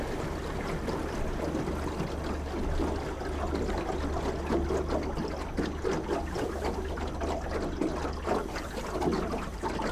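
Water rushing and splashing along the hull of a moving boat, over a steady low engine hum.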